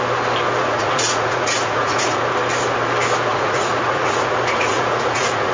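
Small hand spray bottle misting a plant: a run of faint, quick spritzes about two a second, then one more near the end, over a faint steady hum.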